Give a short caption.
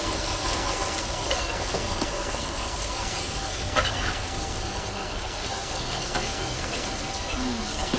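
Oyster omelette (hoi tod) frying on a hot pan: a steady sizzle.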